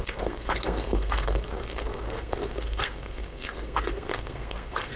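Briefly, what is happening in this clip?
Close-miked chewing of stir-fried chowmein noodles with shredded cabbage and capsicum: soft crunching, with many small wet mouth clicks.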